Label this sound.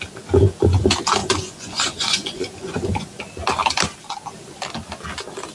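computer keyboard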